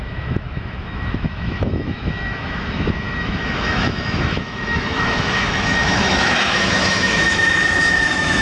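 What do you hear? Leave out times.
Boeing 747-400's four General Electric CF6-80C2 turbofans at low approach power, landing gear down, passing overhead.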